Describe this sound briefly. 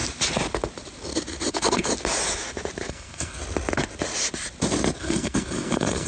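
Ballpoint pen scratching on paper in short strokes, underlining text in a textbook, with light taps and clicks between strokes.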